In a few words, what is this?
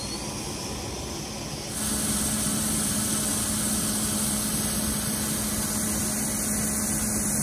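aircraft machinery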